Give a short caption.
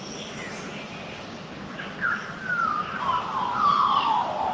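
Australian magpies carolling.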